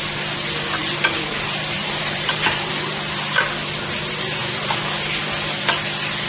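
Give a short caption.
Metal fork stirring and tossing cooked instant noodles in a ceramic plate, with several sharp clinks of the fork against the plate.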